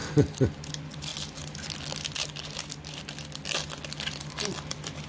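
Foil booster-pack wrapper of Magic: The Gathering cards being crinkled and torn open, a dense run of quick, sharp crackles.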